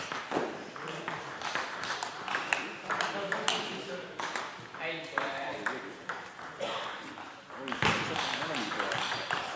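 Table tennis balls clicking off tables and bats in repeated short sharp knocks, over background voices in the hall.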